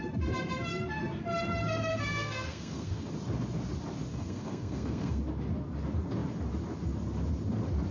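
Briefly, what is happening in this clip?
Fairground ghost-train ride setting off: a short horn-like tune of stepped notes plays.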